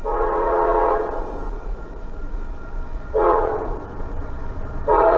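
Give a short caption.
Amtrak Downeaster locomotive's multi-chime air horn sounding the grade-crossing warning.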